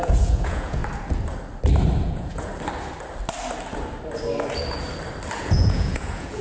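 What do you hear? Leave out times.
Table tennis ball clicking off the bats and the table in quick, uneven runs during rallies.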